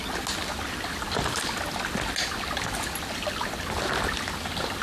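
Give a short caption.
Small bush creek trickling steadily over stones, with scattered sharp clicks and knocks as someone moves about and handles things at the water's edge.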